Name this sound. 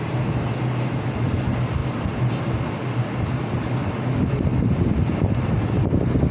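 air conditioner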